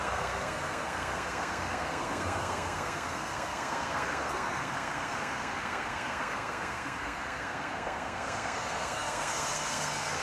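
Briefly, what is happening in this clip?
Road traffic on a wet, slushy road: a steady rush of tyres from cars passing.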